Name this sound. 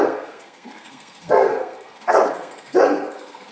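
dog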